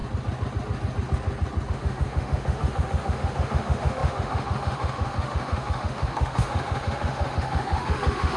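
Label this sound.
diesel engine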